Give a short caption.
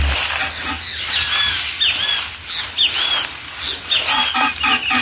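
Hand milking into a steel pail.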